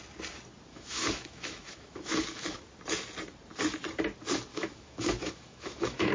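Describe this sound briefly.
Hands pressing and kneading iceberg slime studded with foam beads.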